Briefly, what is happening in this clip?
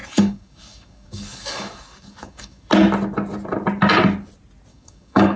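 A tarot deck being shuffled by hand, the cards slapping and knocking against each other and the wooden desk in a series of about eight separate knocks.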